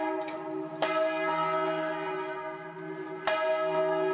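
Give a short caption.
Large bronze church bell swung by hand.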